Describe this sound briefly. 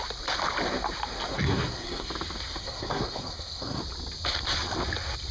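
Kayak being paddled through a shallow channel: irregular paddle splashes and water swishes, with a few sharp knocks.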